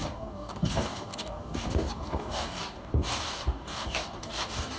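A football being kicked and bounced on paving: about six dull thuds, the loudest about two seconds in, with scuffing in between.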